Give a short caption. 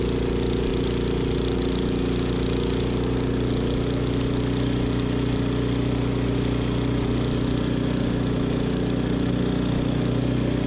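Craftsman two-stage snow blower's gas engine running steadily under load while it clears deep snow, its auger and chute throwing snow.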